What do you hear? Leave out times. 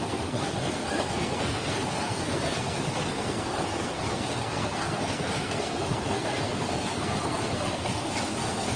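Fairground ride machinery running: a loud, steady mechanical rumble with a continuous rattling clatter.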